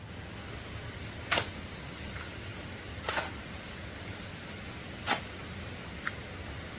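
Four short, sharp scraping strikes at an even pace, about one every two seconds, over a steady low background hum.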